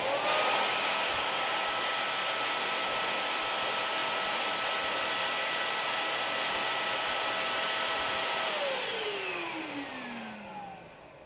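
600-watt ATC bagless vacuum cleaner motor switched on, its whine rising to full speed within half a second, then running steadily with a loud rushing of air. About eight and a half seconds in it is switched off and the whine falls as the motor spins down.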